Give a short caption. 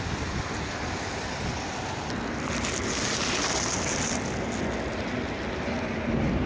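City street traffic noise, a steady hum of passing cars.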